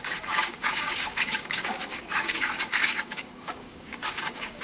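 Hand trowel scraping and spreading cement mortar across the face of a granite slab, in a run of short, irregular strokes.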